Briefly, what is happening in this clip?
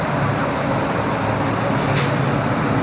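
Steady hum and rushing noise of a running fan, with a few faint, short high chirps.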